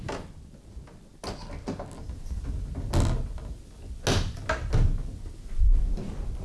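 Ultimaker Air Manager's clear acrylic cover being lowered and fitted onto the printer's top mounting bracket: several plastic knocks and a heavier low bump, then a sharp click near the end as the cover snaps into place once it is positioned properly.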